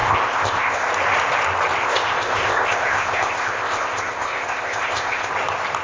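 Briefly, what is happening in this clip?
Audience applauding.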